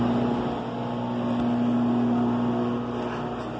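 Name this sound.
electrical hum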